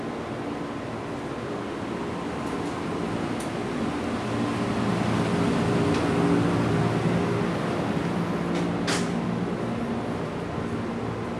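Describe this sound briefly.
Interior of a JR East 113-series electric train car.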